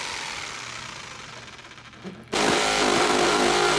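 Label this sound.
sanding, jigsaw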